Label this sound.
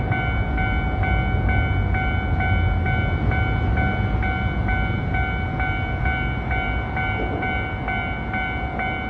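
level crossing bell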